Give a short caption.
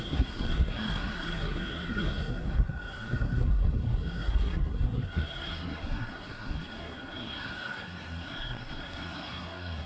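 Large-scale radio-controlled Bell 206 JetRanger model helicopter flying past with a steady high whine that wavers slightly in pitch, over heavy wind buffeting on the microphone.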